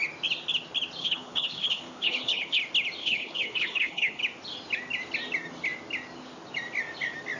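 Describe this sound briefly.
Northern mockingbird singing.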